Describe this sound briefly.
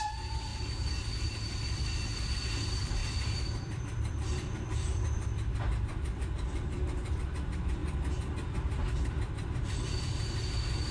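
Swedish Y1 diesel railcar running slowly on jointed single track, heard from the driver's cab: a steady low rumble of engine and wheels, with a thin high wheel squeal coming and going on the curves.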